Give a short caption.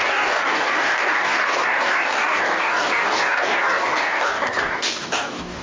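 Audience applauding.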